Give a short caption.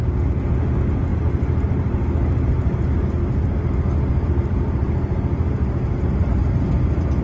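Cabin noise inside a South Western Railway Class 159 diesel multiple unit running at speed: steady rumble of the underfloor diesel engine and wheels on the rails.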